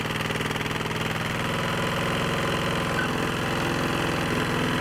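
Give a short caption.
Single-cylinder engine of a two-wheel walking tractor running steadily under load as it pulls a trailer of sacks through mud.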